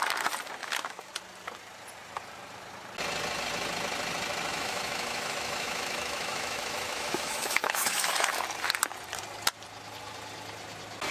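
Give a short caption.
A car's tyre rolling slowly over plastic toy trucks and other objects and crushing them, with sharp cracks and crunches over the steady running of the car's engine. Several short clips follow one another, so the engine sound jumps in level at each cut.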